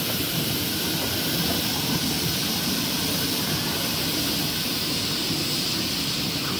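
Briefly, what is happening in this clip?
A 5-inch gauge Simplex 0-6-0 miniature steam locomotive running along the track with its driver aboard.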